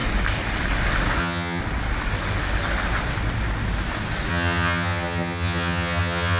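Wind buffeting the microphone with a low rumble, over a steady hiss of falling water.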